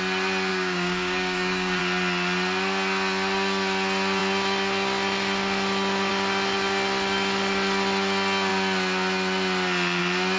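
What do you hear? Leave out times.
Petrol engine of the Loncin G420 pressure washer running steadily at high speed under the pump's load.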